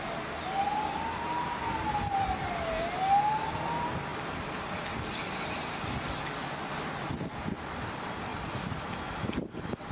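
Emergency vehicle siren wailing in slow rises and falls, fading out about three and a half seconds in, over a steady rushing background noise that carries on after it.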